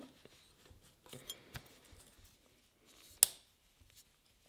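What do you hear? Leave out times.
Scattered small clicks, taps and scrapes of hands and a screwdriver working on a two-stroke dirt bike engine's top end.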